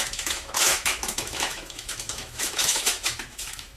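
Foil wrapper of a trading card pack crinkling in the hands as it is torn open, in a few short rustling bursts, the loudest about a second in.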